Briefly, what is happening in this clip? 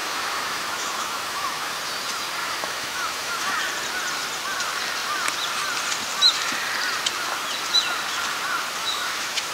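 A flock of birds calling continuously and faintly, a dense chatter of short calls with higher chirps now and then.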